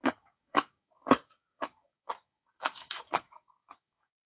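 Raw green onion stalks crunching: a series of crisp, sharp cracks about half a second apart, then a quicker cluster of cracks around three seconds in.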